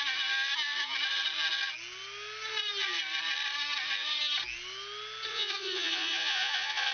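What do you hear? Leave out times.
Dremel rotary tool with a small carving bit grinding into wood, a high motor whine whose pitch sags and recovers again and again as the bit bites in and eases off.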